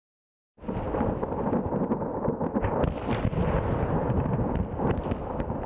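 Artillery shells detonating in a burning ammunition depot: a heavy, continuous rumble crowded with sharp cracks and pops, starting suddenly about a second in.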